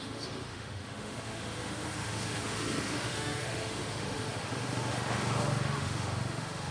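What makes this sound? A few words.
vehicle engine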